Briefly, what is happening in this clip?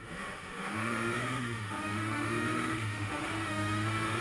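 Honda ATC250R three-wheeler's two-stroke single-cylinder engine pulling away.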